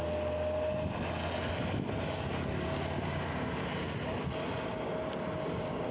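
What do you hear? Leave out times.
A motor engine running steadily, its pitch wavering slightly.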